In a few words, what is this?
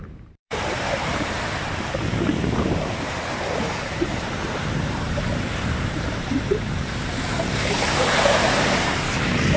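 ocean waves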